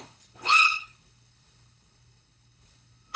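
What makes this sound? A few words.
dog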